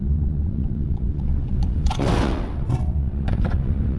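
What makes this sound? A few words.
gunshot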